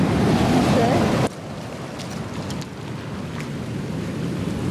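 Surf washing over a beach of small volcanic pebbles: a steady hiss of foam with the rattle and scattered clicks of stones. The sound drops abruptly to a lower level about one and a half seconds in.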